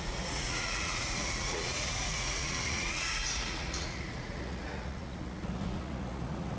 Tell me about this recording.
Tue 05.08.2008, 12:20, a plumber tries to repair the water-tap in my bathroom, producing a mess first, then blaming others about it. meanwhile, a plane crosses, and a heavy thunderstorm comes out of the film studio's open window below. the sky is blue and it's hot...